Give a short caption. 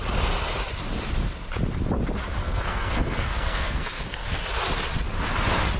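Wind buffeting the microphone.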